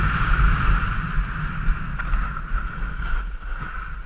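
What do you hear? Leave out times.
Wind rushing over the microphone and skis scraping and hissing across packed, groomed snow on a fast downhill run.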